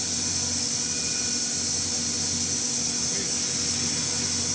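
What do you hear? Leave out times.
RX-200 vacuum emulsifier homogenizer mixer running: a steady high-pitched whine over a loud, even hiss, from its high-speed motors.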